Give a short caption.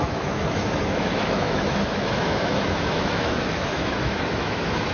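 Freight train hauled by a Class 56 diesel locomotive running past: a steady rumble of engine and wagon wheels on the rails, with some clicking over the rail joints.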